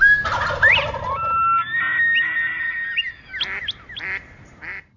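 Animal calls: high whistled tones with rising glides, some held steady for about a second, followed by a few short, sharp calls. The calls stop about five seconds in.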